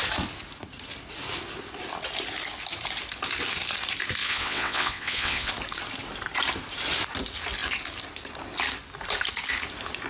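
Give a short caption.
Hands pressing and kneading foam-bead slime, a dense run of crackling and crunching as the beads pop and grind.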